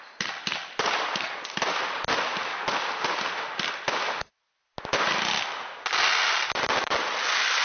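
A 120-shot mixed-calibre firework cake firing in quick succession: sharp launch and burst reports one after another, with a brief half-second break about four and a half seconds in, then the shots merge into a dense crackle for the last few seconds.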